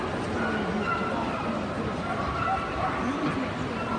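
Steady murmur of many voices in a large hall, with a dog whining in short, high drawn-out notes several times.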